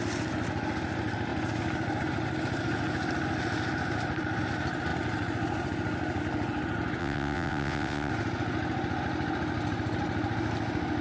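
A small engine running steadily at an even speed, a constant low drone with no change in pitch.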